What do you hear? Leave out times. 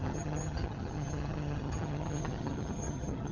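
Caterpillar D6R XL crawler bulldozer's diesel engine running under load as it pushes soil and brush.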